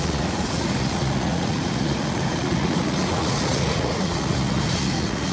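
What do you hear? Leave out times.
AH-64 Apache helicopters running on the ground: rotor blades beating rapidly and steadily over the whine of their twin turboshaft engines.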